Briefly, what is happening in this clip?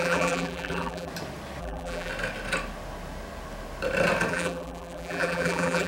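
A hand rasp or file working wood.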